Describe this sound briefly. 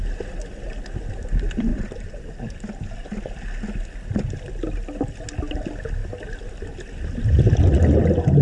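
Underwater water noise picked up through a camera housing.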